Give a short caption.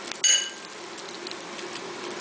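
Kitchen knife knocking on a cutting board while garlic cloves are worked.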